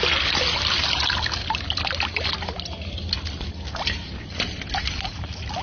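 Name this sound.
draining water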